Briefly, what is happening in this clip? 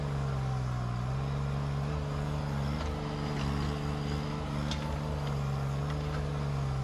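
Diesel mini excavator of about 6,000 lb running while digging a trench.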